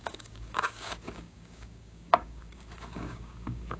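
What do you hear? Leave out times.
Glossy slime being peeled from a plastic tray and squeezed by hand, giving irregular sticky crackles, pops and tearing sounds. A quiet low hum runs underneath.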